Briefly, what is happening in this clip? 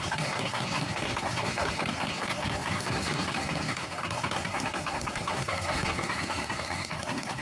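Mechanical power hammer running and pounding a red-hot steel axe head on its anvil: a fast, even run of heavy mechanical blows.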